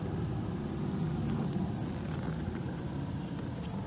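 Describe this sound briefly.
Steady low drone of the electric blower that keeps an inflatable jumping pillow pumped up, running continuously.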